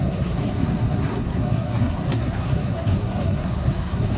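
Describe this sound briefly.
Inside a Heathrow pod personal rapid transit car running along its concrete guideway: a steady rumble from the rubber tyres with a steady electric-drive whine.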